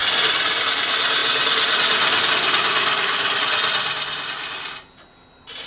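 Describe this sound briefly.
A machine running with a fast, repetitive mechanical chatter, cut into pieces.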